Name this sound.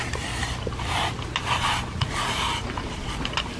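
grooming brush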